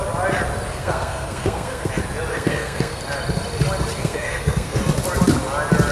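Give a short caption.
A horse's hoofbeats as it gallops past on turf.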